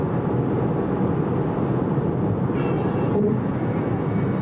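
Steady road and engine noise inside a moving car's cabin, with a brief louder moment about three and a half seconds in.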